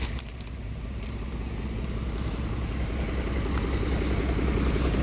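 JCB crawler excavator's diesel engine running with a steady low hum that grows gradually louder, with scattered clicks and clanks over it.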